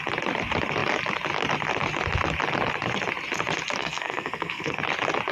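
Steady rain, heard as a dense run of small irregular drop ticks over a soft hiss.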